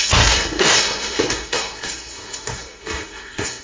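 Footfalls and soccer ball touches on a concrete floor: a heavy thump about a third of a second in, then a string of lighter taps and steps.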